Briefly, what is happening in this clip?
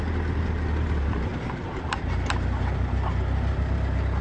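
ATV engine droning at low speed over a rough rocky track, its note stepping up and down as the throttle changes.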